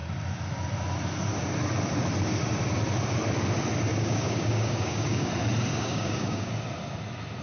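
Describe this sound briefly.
Calgary Transit CTrain light rail train passing close by on the track.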